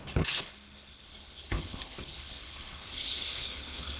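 Compressed air line being connected to a pneumatic bottle-capping tool. There is a short sharp burst of air about half a second in as the coupling goes on, a click, then a steady hiss of air that grows louder from about three seconds in.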